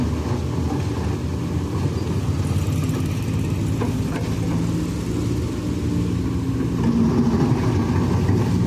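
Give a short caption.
Komatsu PC130 hydraulic excavator's diesel engine running under working load, its note shifting in pitch now and then as the arm and bucket move, with a few scrapes and knocks of the bucket in gravel.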